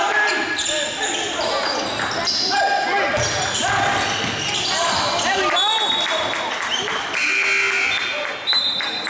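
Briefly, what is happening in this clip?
Basketball game sounds echoing in a large gymnasium: a ball bouncing on a hardwood court, sneakers squeaking on the floor, and players and spectators calling out.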